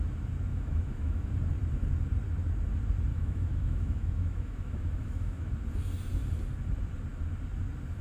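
Steady low rumble of a car's engine and tyres heard from inside the cabin as it rolls along slowly, coasting off the accelerator. A brief faint hiss comes about two-thirds of the way through.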